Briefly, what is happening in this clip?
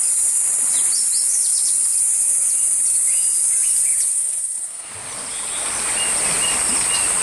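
Forest ambience: a steady high-pitched insect drone with birds chirping now and then.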